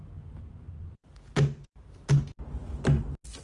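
Three sharp thuds, like items being set down on a hard surface. The first comes about one and a half seconds in and the other two follow less than a second apart each.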